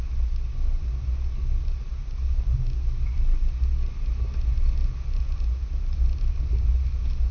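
Low, uneven rumble of an off-road 4x4 driving on a dirt trail, swelling and easing throughout.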